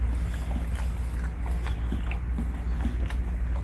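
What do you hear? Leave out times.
Boxer mother licking her puppies clean: a run of soft wet licking and smacking clicks over a steady low hum.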